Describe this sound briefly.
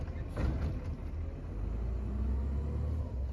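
Mack LEU CNG garbage truck running at the curb while its Labrie Helping Hand automated arm lifts and dumps a recycling cart, with a hydraulic whine early on and several sharp bangs as the cart is emptied and shaken into the hopper.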